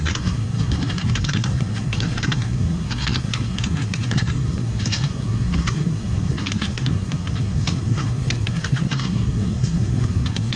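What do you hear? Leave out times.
Typing on a computer keyboard: runs of quick keystrokes with short pauses between them, over a steady low hum.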